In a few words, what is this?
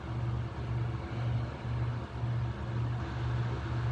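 machine hum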